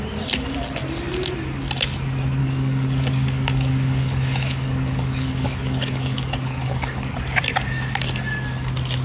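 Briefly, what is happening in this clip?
A husky/Keeshond mix chewing a raw chicken foot, with scattered sharp crunches and clicks of bone between its teeth.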